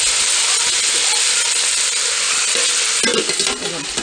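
Eggplant, tomato and dried-fish curry sizzling steadily in a metal pot. Near the end a metal lid knocks against the pot about three times as it is set on.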